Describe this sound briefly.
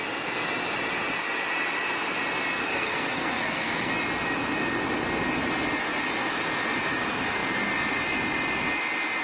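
Jet engines of a Boeing 757 airliner running at taxi power.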